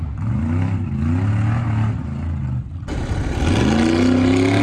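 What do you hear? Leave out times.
Lifted Chevy pickup's engine revving hard under heavy load as the truck plows through deep mud and water, held at high revs with its pitch rising and dipping.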